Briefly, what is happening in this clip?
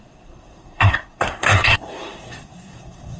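Scattered clicks and light taps of plastic makeup tubes and caps being opened and handled, with brushes and applicators touching glass baking dishes.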